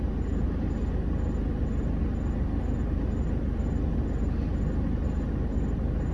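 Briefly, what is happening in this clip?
Heavy truck's diesel engine idling steadily, a low drone heard from inside the cab.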